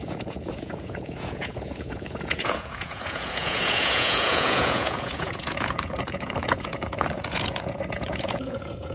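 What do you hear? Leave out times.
A metal slotted spoon stirs and scrapes inside a cast-iron pot of simmering food, clinking against the rim.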